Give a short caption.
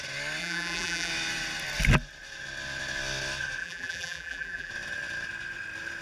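1996 Ski-Doo MXZ 583's two-stroke twin engine revving up as the sled works through deep powder.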